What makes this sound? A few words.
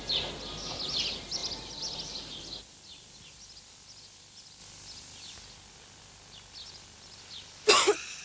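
cough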